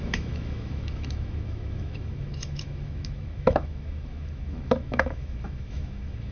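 Steel pliers clicking and clinking as they grip a short piece of fishhook wire, then three sharp knocks as pliers are set down on a wooden plank, over a steady low rumble of passing road traffic.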